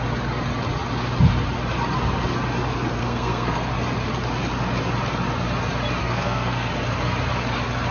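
HO scale model freight train rolling past, a steady rattle of wheels on track over a low hum, with one brief thump about a second in.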